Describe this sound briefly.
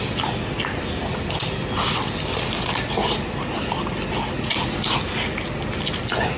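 A man eating a braised pork knuckle held in both hands, biting off meat and skin and chewing with his mouth full; irregular small clicks and smacks.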